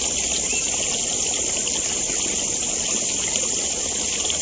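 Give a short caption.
Steady outdoor ambience at a small ditch: water trickling, under an even, steady high-pitched hiss.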